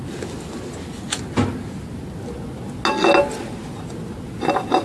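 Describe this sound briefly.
New spin-on oil filter being screwed by hand onto the engine's filter housing.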